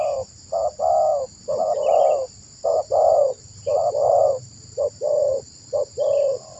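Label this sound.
dove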